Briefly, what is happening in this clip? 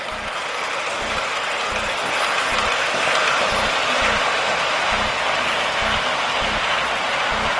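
Hornby OO gauge live steam model of the locomotive Mallard running with its train.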